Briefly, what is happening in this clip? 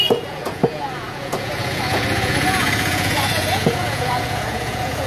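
Butcher's cleaver and knife striking a wooden log chopping block while cutting lamb-head pieces: scattered single knocks, about eight in all.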